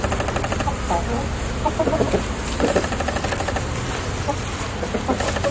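Chickens clucking: short, scattered clucks from hens about a half, one and a half, two and a half and five seconds in, over a steady background hiss.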